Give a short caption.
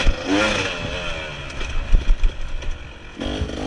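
Off-road dirt bike engine heard from the rider's helmet camera, revving up and falling back again and again as the rider works the throttle and gears along a trail.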